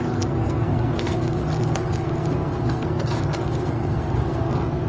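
Fingers picking and scratching at the plastic shrink-wrap seal of a VHS tape case: scattered light crinkles and clicks, over a steady background hum.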